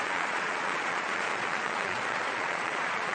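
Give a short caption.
A large theatre audience applauding steadily.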